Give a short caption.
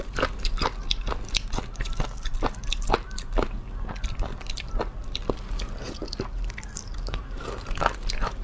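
Close-miked eating of small shelled snails: a dense run of sharp, irregular clicks and smacks of lips and shells as the snails are sucked out and chewed.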